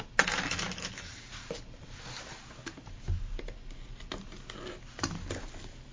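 Plastic shrink wrap being slit and peeled off a cardboard trading-card hobby box: crinkling with scattered small taps and clicks.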